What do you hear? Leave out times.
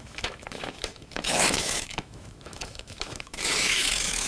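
A sheet of paper torn by hand from a spiral-bound sketchbook.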